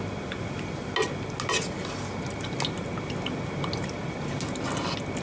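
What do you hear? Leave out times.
A plastic ladle scooping saucy braised food out of a stainless steel cooker pot: soft wet squelches and light scrapes.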